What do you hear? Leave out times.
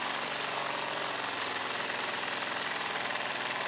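Riding mower's single-cylinder engine running steadily.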